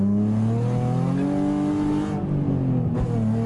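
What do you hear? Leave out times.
Nissan 350Z's 3.5-litre V6 heard from inside the cabin, revving up and falling back again and again during spirited driving.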